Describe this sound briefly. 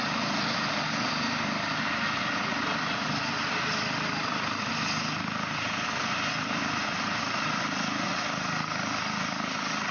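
Airbus H135 helicopter running steadily on the ground during start-up, its twin turboshaft engines and turning main rotor giving an even, unchanging noise.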